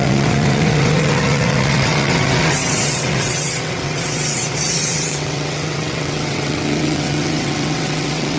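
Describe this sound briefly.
Richpeace multi-needle quilting line running: a steady mechanical hum of motors with a noisy clatter of the needle mechanism.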